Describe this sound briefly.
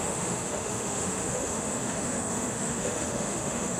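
Small BRRI rice combine harvester running steadily as it cuts standing paddy: a loud, even mechanical din with no break.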